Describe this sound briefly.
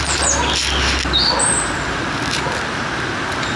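Woodland ambience.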